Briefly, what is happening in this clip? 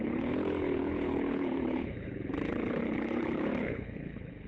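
Enduro dirt-bike engine close to the microphone, revving up and down over and over as it rides the trail, with knocks and rattles from the bike over bumps.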